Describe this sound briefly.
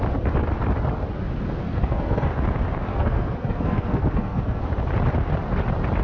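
Steady wind noise buffeting the camera microphone on an electric scooter riding at speed, a dense rumbling rush with no clear motor tone.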